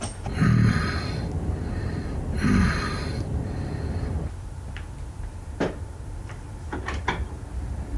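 A man snoring twice, about a second and about three seconds in, the first snore the louder, over a low steady hum. After that, a few light clicks and knocks.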